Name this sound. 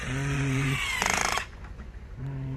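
toy drill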